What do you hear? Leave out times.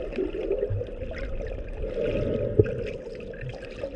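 Water sloshing and rushing around an underwater camera as a swimmer moves through the sea.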